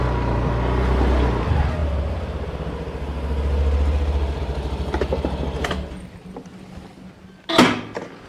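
A motor vehicle's engine running with a low, pulsing rumble, dying away about six seconds in. A single sharp knock follows, the loudest sound, then a few light clicks.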